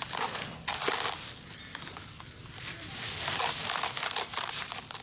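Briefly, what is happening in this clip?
Hands squeezing and crumbling handfuls of dry, gritty dust in a plastic tub: crunching crackles of grains breaking.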